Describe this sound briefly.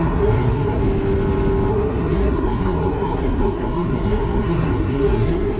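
BMW S1000RR inline-four engine running at steady highway cruising speed under heavy wind rush.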